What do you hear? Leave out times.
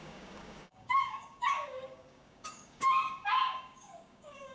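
A caged shelter animal crying.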